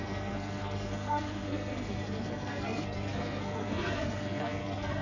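A steady low hum, as from a running motor or machine, with faint voices talking in the background.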